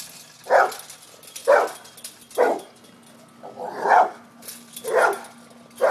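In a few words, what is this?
dog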